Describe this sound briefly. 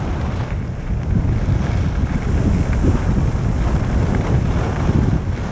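Wind buffeting an action camera's microphone during a fast downhill run on snow, with the scrape of edges carving packed snow underneath.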